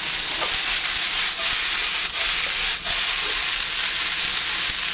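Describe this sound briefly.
Cabbage, onion and garlic sizzling steadily in bacon fat in a skillet while the pan is tossed and a wooden spoon stirs through the vegetables. Scattered clicks and knocks of spoon and pan run through the sizzle.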